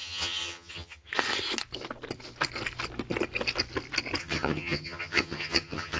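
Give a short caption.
Close-miked cracking and crunching of boiled king crab shell as the legs are snapped apart by gloved hands, mixed with wet chewing of the crab meat. It is a dense run of sharp cracks and clicks.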